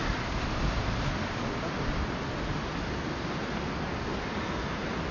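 Wind buffeting the microphone over a steady rush of sea surf breaking on the rocky shore below.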